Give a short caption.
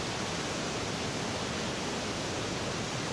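Steady rushing of a waterfall pouring into a pool, an even hiss that holds without change.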